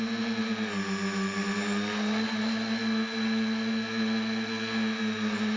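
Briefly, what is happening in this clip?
H-frame quadcopter's electric motors and propellers whining, heard up close from its onboard camera.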